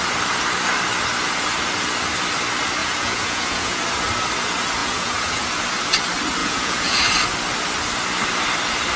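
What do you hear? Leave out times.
A steady hiss throughout.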